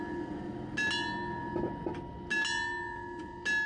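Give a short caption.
A bell-like chime struck over and over at the same pitch at an uneven pace, each strike ringing out, over a steady low hum.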